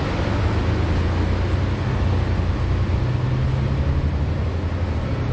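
Steady engine drone and road noise inside a New Flyer Xcelsior articulated bus under way, the low engine note rising a little about halfway through.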